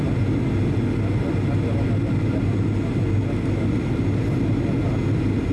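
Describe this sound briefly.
Steady cabin drone of a Boeing 737-800 descending on approach, heard from a window seat beside the wing: the CFM56-7B turbofan and the airflow make a deep, even rumble, with a faint steady high tone above it.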